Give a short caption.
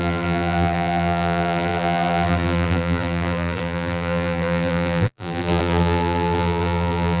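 Small go-kart engine running at speed, a steady low hum with a whine that slowly shifts in pitch.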